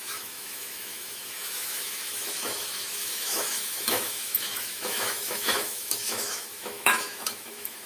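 Metal spatula scraping and knocking against a metal kadhai as a potato-and-cabbage sabzi is stirred and fried in its masala, over a steady sizzle; the stirring strokes begin about two seconds in, with one loud knock near the end. The raw gram flour (besan) in the masala is being roasted before water goes in.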